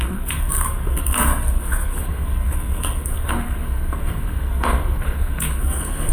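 Close-miked chewing of cireng, chewy fried tapioca fritters filled with shredded chicken: scattered short mouth clicks and chewing noises every half second or so, over a steady low hum.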